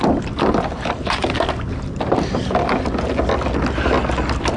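A string of irregular knocks and clicks from fishing gear being handled aboard a kayak. The loudest knock comes just after the start.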